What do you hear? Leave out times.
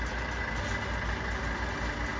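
Diesel engine of a semi-truck idling close by: a steady low rumble.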